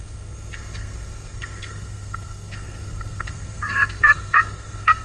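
Wild turkey hen yelping: a few loud short yelps about four seconds in, then a quicker run of yelps near the end.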